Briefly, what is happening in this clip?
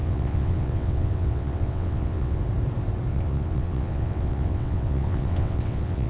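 Steady low background hum of a shop, with a few faint, scattered clicks of a hand wire crimper and wires being handled while a butt connector is crimped on.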